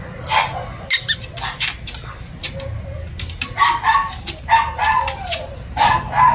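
Small toy poodles whimpering in a few short, falling cries. Near the end comes a quick run of rustling and flapping.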